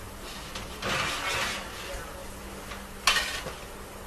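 A metal baking sheet being slid out along an oven rack: a scraping rush about a second in, then a short sharp metal clank near the end.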